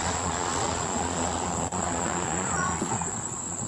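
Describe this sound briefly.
Steady high insect drone from the surroundings.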